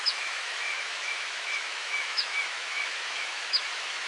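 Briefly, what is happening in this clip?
Steady rush of flowing river water, with small birds calling over it.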